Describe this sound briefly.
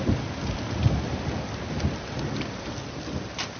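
Near golf-ball-sized hail pelting a wooden deck, the ground and vehicles in a dense, steady clatter of sharp impacts.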